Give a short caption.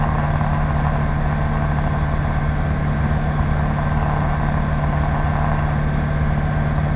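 Light aircraft's Rotax 912 engine and propeller running steadily at constant power, a continuous even drone with no change in pitch or level.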